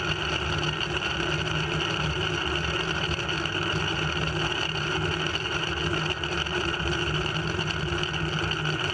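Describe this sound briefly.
Flying-fox zipline trolley running fast along its steel cable, a steady loud whirring rush of the pulleys mixed with wind on the frame-mounted camera.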